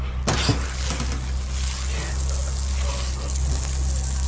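Outdoor shower water running with a steady hiss, with a sharp click about half a second in. A low electrical hum sits underneath.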